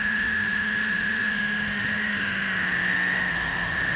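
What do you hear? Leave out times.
Small nitro glow engine (Traxxas 3.3) of an RC monster truck running at high revs during break-in, with the wheels spinning free.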